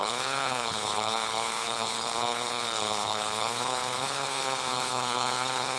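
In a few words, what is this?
chainsaw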